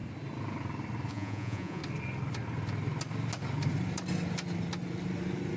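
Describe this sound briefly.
A metal tool clicks and scrapes on a flat steel griddle as shawarma chicken is chopped into bits, in many irregular sharp taps.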